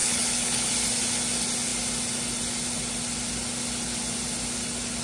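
Tri-tip beef roast sizzling as it sears in hot rendered beef fat, stood on its end to brown. The sizzle jumps up as the end hits the pan and slowly eases off.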